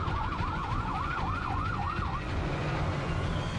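Police car siren in a fast yelp, sweeping up and down about five times a second over a low rumble, and cutting off about two and a half seconds in.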